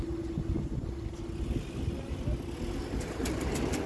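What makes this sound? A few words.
level crossing alarm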